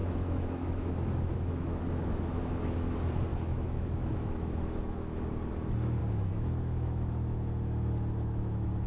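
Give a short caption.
A 2006 Ducati Monster 620's air-cooled L-twin engine pulling at road speed, heard from the rider's seat with wind rush.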